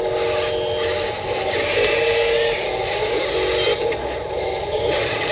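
Electric motors and gearboxes of a Huina radio-controlled wheel loader whining in short, steady-pitched spells as it drives and works its bucket in a dirt pile, over a constant hiss.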